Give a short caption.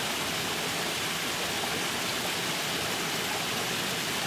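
A small waterfall splashing over rocks into a pool, a steady rush of water.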